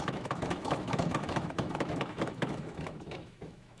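Audience applause: a dense patter of many quick strikes that thins out and dies away in the last half second.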